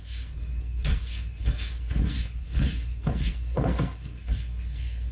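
Scattered knocks and clicks of things being handled in a kitchen, the loudest just under four seconds in.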